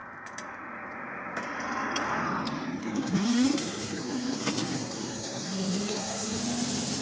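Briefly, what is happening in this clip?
Homemade electric quadricycle with two 350 W motors pulling away, heard from inside its cabin.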